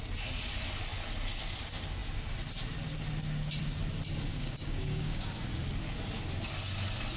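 Hot oil sizzling in a wok as batter-coated chana dal and jaggery balls deep-fry, with many small crackles.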